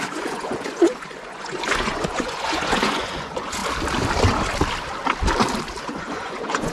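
Sea water washing and splashing against the rocky shore, with wind rumbling on the microphone from about one and a half seconds in and a few sharp clicks near the middle.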